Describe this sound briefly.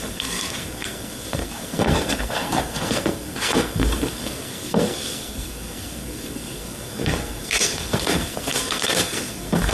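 Shrink-wrap and cardboard of Panini Prizm baseball hobby boxes being torn open and handled, with crinkling of foil card packs: irregular rips, rustles and sharp taps.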